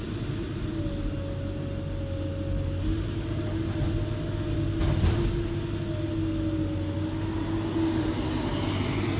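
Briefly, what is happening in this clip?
Komatsu hydraulic excavator's diesel engine and hydraulics running under load, heard from inside the cab: a steady drone with a whine that wavers slightly in pitch as the boom and bucket work.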